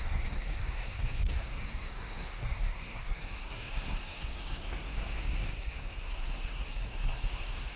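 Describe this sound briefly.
Camera drone's propellers whining at a steady high pitch that wavers slowly up and down, over a constant low rumbling noise.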